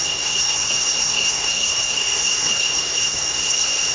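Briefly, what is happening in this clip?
Price Induction DGEN 380 geared turbofan running: a steady high-pitched whine made of several tones over a rushing noise.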